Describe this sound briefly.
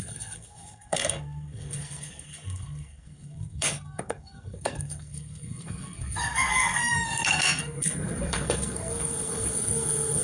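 Dishes being washed in a stainless steel sink: crockery knocking and scrubbing.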